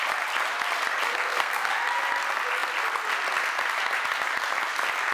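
Audience applauding, dense steady clapping from a roomful of people.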